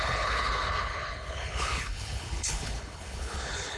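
A long breathy exhale close to the microphone, starting suddenly and fading over about two seconds, with a brief faint scuff later on.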